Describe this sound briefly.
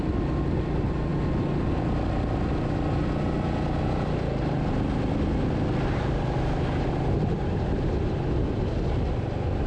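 Royal Enfield Meteor 350's 349 cc single-cylinder engine and exhaust running steadily at road speed, heard from on the bike. Its note shifts a few times as the throttle is opened and eased.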